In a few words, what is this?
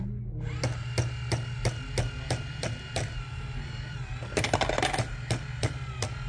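toy coin bank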